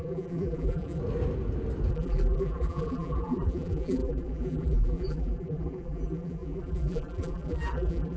Recorded while on train going through tunnels up in a mountain pass